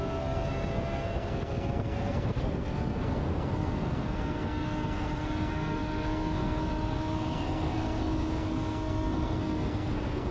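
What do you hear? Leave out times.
Motorcycle engine running at highway speed under heavy wind rush on the microphone.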